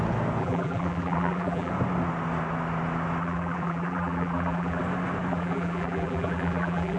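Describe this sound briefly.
Ford Bronco Warthog prototype idling with a steady low hum.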